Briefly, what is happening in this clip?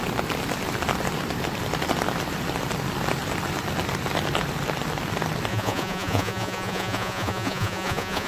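Heavy rain pouring steadily onto a flooded street, a dense even hiss with no let-up.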